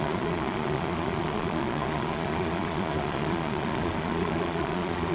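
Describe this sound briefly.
JCB backhoe loader's diesel engine running steadily while the rear backhoe arm works.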